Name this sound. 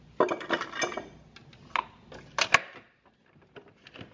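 pouring juice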